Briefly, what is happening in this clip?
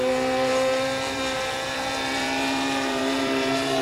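DLE20 single-cylinder two-stroke gasoline engine of a quarter-scale RC Yak 54 in flight, its propeller note stepping down and up in pitch several times as the throttle is worked.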